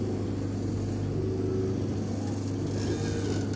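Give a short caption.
Laser cutter running while it cuts a compressed foam sheet: a steady low hum from the machine, with the head's drive motors whining in short high tones and brief rising and falling glides as the gantry moves.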